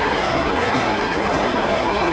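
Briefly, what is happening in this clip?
Ravenglass and Eskdale Railway 15-inch gauge coaches rolling slowly along the track: a steady rolling rumble with wheel clicks over rail joints and points.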